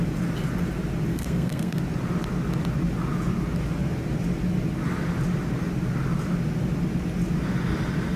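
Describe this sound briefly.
Steady low hum.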